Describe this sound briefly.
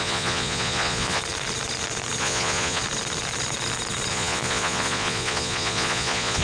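Rain falling on an umbrella: a dense, steady spread of small drop hits on the canopy.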